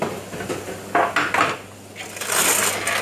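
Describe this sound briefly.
Metal trays, serving dishes and cutlery clattering and clinking against each other as they are hand-washed and stacked at a sink.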